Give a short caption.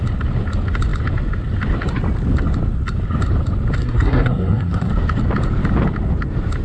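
Wind buffeting the microphone during a bicycle ride: a steady low rumble, with a faint steady hum from the bike and occasional small clicks and rattles.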